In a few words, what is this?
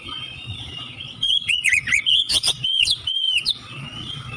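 magpie-robin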